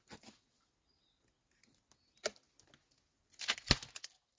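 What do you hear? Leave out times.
Dead branches being broken and pulled out of a tangle of brush by hand.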